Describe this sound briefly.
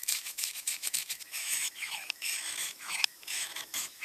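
A few short bird calls at dusk.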